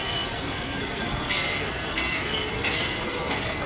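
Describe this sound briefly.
Steady low rumble of a twin-engine widebody jet airliner's engines at takeoff power as it climbs away.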